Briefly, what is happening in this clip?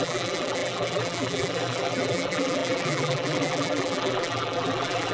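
Walk-in cooler evaporator fans running: a steady rush of moving air with a low, even hum underneath.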